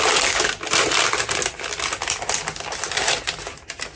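Gift wrapping crinkling as it is unwrapped by hand, a run of irregular crackles that thins out toward the end.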